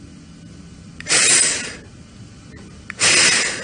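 A woman sounding the /f/ phoneme on its own: two drawn-out 'fff' hisses of breath forced between the lower lip and upper teeth. The first comes about a second in, the second about three seconds in.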